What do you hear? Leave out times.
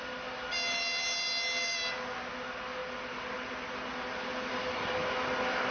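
2TE25KM twin-section diesel-electric freight locomotive running as it approaches and passes, its engine drone growing steadily louder.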